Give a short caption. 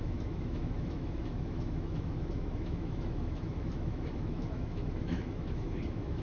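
Steady low rumble of a city bus's engine and road noise, heard from inside the cabin as it drives along.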